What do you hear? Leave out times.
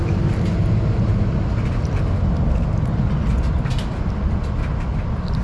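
A steady low rumble, with faint, soft clicks scattered through it as hands tear the gills and guts out of a small mangrove snapper.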